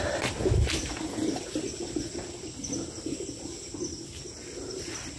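Footsteps and knocks of someone climbing down a slippery bank, with two sharp clicks about a second and half a second in.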